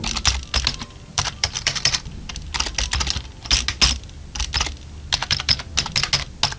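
Computer keyboard being typed on, keys clicking in quick irregular runs, over a steady low hum.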